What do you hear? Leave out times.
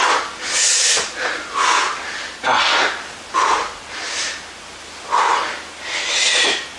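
A man breathing hard from exertion.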